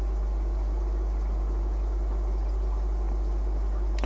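Steady low hum with faint, even water bubbling: a running aquarium's filtration and water movement.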